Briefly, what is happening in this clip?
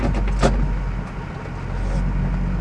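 Ford F-450 tow truck's Power Stroke diesel engine running steadily, with scattered sharp clicks and knocks.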